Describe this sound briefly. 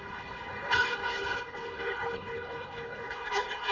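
Several car horns blowing long, overlapping blasts as a line of cars drives past.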